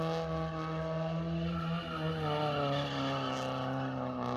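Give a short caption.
Car engine held at high revs while the tires squeal and skid through continuous donuts on asphalt.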